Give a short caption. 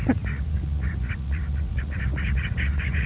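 A flock of waterfowl calling.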